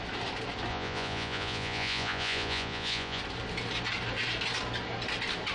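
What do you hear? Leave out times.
Long latex modelling balloons squeaking and rubbing against each other as they are twisted into a balloon hat.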